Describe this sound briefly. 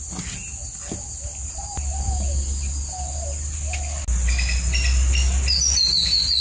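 Birds chirping over a steady, high-pitched insect drone.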